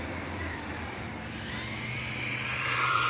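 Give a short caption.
Traxxas 4-Tec 2.0 RC car running at high speed on 6S power: its electric motor and gears whine.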